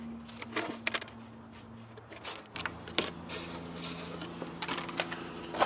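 A few scattered light clicks and taps of handling, over a steady low hum.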